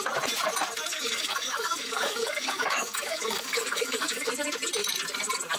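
Open-end spanner clinking against steel hydraulic fittings while a fitting is being tightened: a few scattered sharp metal clicks, the loudest about two and a half seconds in.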